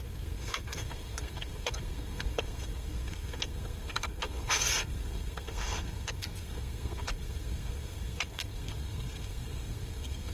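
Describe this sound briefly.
About a dozen sharp, irregularly spaced plastic clicks with a few short scrapes, as a guitar pick pries the MSI Thin 15 laptop's bottom cover away and its snap clips pop loose.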